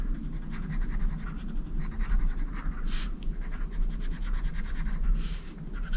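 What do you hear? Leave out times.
A wax-core Prismacolor Premier coloured pencil scratching on colouring-book paper in rapid, short back-and-forth strokes as colour is filled in, with a few louder strokes along the way.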